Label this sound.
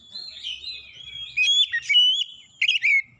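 magpie-robin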